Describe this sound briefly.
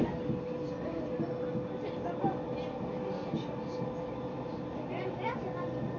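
Inside an RER A MI84 electric multiple unit running at speed: steady rolling and running noise with a steady mid-pitched whine and scattered clicks from the wheels and rails.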